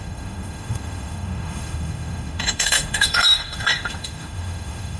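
Metal bolts clinking against a metal bracket as they are started into their threads by hand. It is quiet at first, then a cluster of sharp clinks comes about two and a half to three and a half seconds in.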